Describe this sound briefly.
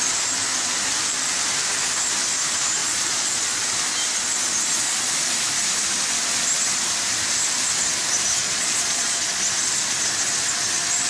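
Several Märklin H0 model trains running at once on metal M-track.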